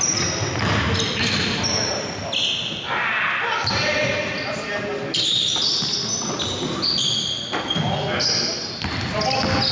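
Basketball being played on a hardwood gym floor: sneakers squeak again and again, the ball bounces, and players' voices call out indistinctly, all echoing in the large gym.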